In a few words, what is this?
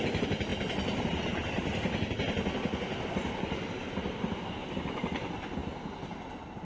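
train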